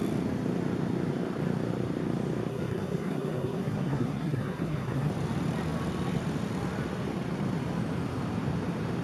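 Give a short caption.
Steady wind and road noise from a moving car, picked up by a camera mounted on its roof, with traffic passing alongside.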